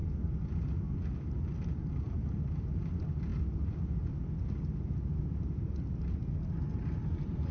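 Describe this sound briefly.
Steady roar of a Boeing 787 jet airliner's engines and airflow heard inside the cabin, deep and unchanging. A faint steady whine rides on top.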